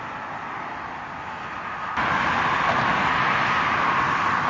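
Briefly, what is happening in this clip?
Steady hiss of road traffic in a city, with no single vehicle standing out.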